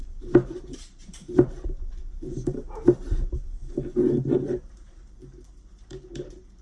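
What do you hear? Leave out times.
Knife slicing a tomato on a wooden cutting board.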